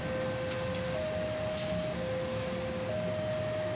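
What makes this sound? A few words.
level crossing signal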